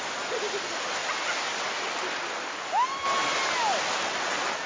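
Ocean surf breaking and washing in, a steady hiss of water. A little over halfway through a person gives one drawn-out call lasting about a second over it.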